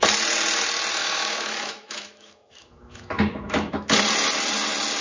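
Cordless 1/2-inch electric impact wrench hammering on a 24 mm snow blade cutting-edge bolt in two runs of about two seconds each, with a few small knocks between them. The wrench fails to break the bolt loose.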